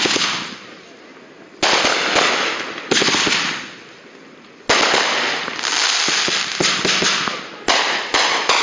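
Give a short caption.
Aerial firework shells bursting overhead in quick succession.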